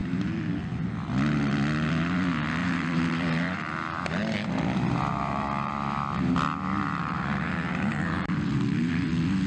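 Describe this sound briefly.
MX2-class motocross dirt bike engines running hard, their pitch rising and falling again and again as the riders open and close the throttle through the track.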